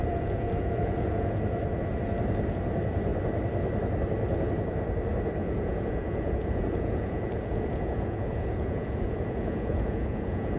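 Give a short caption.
Steady road and tyre noise with engine hum inside a car's cabin at highway speed.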